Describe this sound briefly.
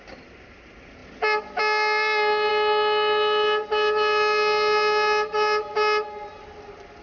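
Diesel locomotive horn on a freight train.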